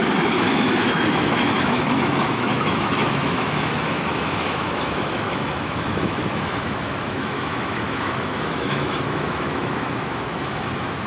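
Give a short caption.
Freight train of rail fuel tank wagons rolling past, the wheels clattering over the rail joints.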